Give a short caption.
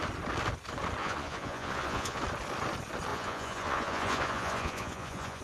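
Wind buffeting the microphone over the rush of sea water along the hull of a sailboat under way, rising and falling in gusts.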